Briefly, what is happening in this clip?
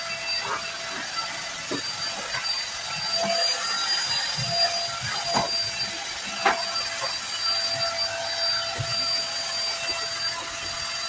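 A cordless stick vacuum cleaner running with a steady high whine and hiss. Scattered knocks and bumps sound over it.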